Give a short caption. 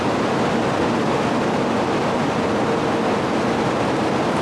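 Steady, even rushing noise with a faint hum beside a standing 800 series Shinkansen train at a station platform.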